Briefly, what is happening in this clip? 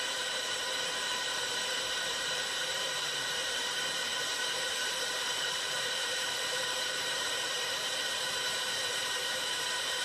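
A 100W JPT MOPA fiber laser marking machine engraving an aluminium plate: a steady hiss with high whining tones.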